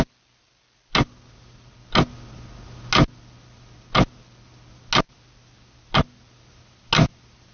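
Clock ticking steadily, one tick a second, with a faint hum between the ticks.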